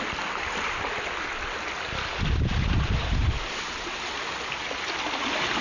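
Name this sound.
sea water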